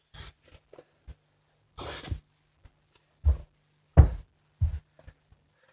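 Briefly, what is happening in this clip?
Handling knocks and rustling as a phone is set down and steadied on the floor.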